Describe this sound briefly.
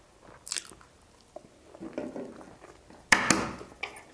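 Eggshell of hard-boiled eggs crackling as it is cracked and peeled off by hand, mixed with chewing of egg.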